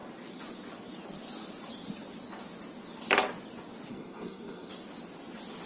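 A small kitchen knife set down on a hard tabletop, one short clatter a little past halfway, over a faint steady outdoor background.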